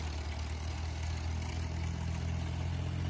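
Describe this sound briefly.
Diesel tractor engines running steadily as the tractors drive slowly past.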